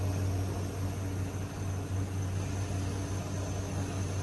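Steady low hum with an even hiss of room noise; no distinct event.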